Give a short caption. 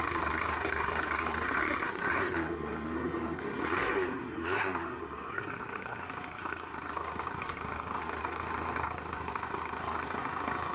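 Turbocharged 2.0 four-cylinder of a MK4 VW Jetta, breathing through a 3-inch turbo-back exhaust with two small race mufflers. It runs at a steady deep idle.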